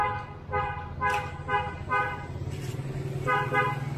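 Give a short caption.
A motor vehicle's horn honking in a rapid string of about six short toots.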